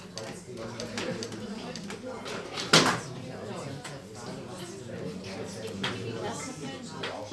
erbach, rheinallee: weinstube - the city, the country & me: wine tavern
wine tavern "maximilianshof" of the wine-growing estate oetinger
the city, the country & me: october 17, 2010
Eltville am Rhein, Deutschland, October 2010